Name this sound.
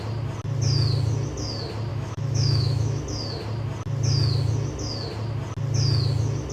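white-eye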